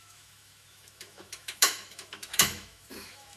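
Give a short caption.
Raw beef pieces are tipped from a plate into a metal wok of spices and stirred with a wooden spatula.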